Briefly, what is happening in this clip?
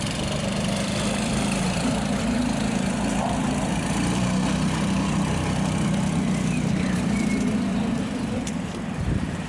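Small outboard motor on an open skiff running steadily under way through flood water.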